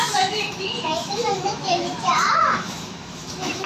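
A young child's voice babbling and calling out in short wordless bouts, loudest about two and a half seconds in.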